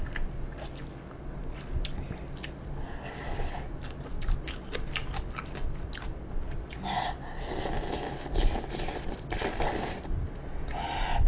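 A person eating instant cup noodles up close: slurping noodles and broth, with chewing and many small mouth clicks. The longer slurps fall about seven and a half to nine and a half seconds in and again near the end.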